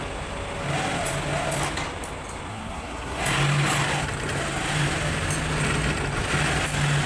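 Industrial sewing machine stitching a leather welding glove, its motor humming in short runs that start and stop every second or so, with a few sharp clicks from the machine.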